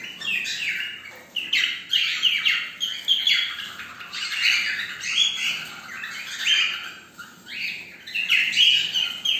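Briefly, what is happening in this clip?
Several cockatiels calling over one another in short, rapidly repeated calls, with barely a pause.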